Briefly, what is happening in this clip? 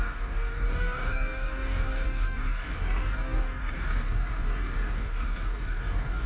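Snowmobile engine running as the sled travels along a trail, with a strong low rumble throughout.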